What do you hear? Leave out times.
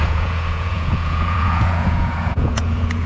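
Farm tractor's diesel engine running steadily.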